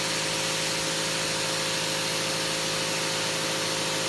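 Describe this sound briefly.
SunJoe electric pressure washer running steadily, its motor and pump humming under the hiss of a 15-degree water jet blasting grime off a concrete sidewalk from a few inches away.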